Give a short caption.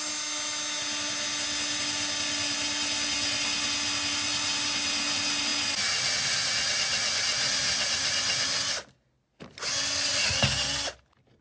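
Makita 6270D 12 V cordless drill's motor and gearbox running in a series of trigger pulls: a few free runs that spin up and wind down, and short blips.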